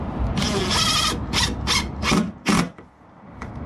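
Power drill-driver driving a screw into a wooden floor board: one longer run of the motor, then four short trigger bursts as the screw head is seated flush and countersunk.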